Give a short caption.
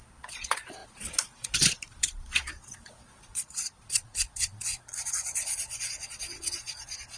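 Hands working thin wire and small tools on a wooden board.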